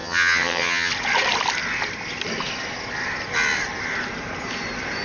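Crows cawing: a handful of short, harsh caws spaced irregularly a second or more apart.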